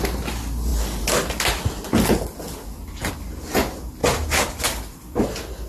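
Footsteps on a floor strewn with broken ceiling tiles, plaster and debris: a string of irregular knocks and crunches, some louder where debris is stepped on.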